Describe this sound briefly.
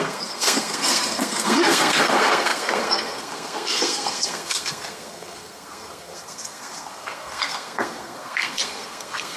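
Scattered clicks and knocks with a stretch of rustling.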